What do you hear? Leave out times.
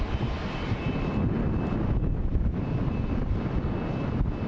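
Jet airliner engines running at taxi power: a steady, loud rush with a thin high whine.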